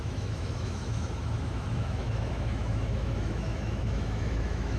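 Passenger train coach running along a station platform: a steady low rumble of wheels and running gear, growing slightly louder, with one short knock right at the start.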